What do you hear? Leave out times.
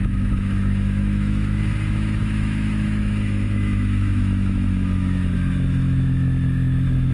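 Sportbike engine running under way.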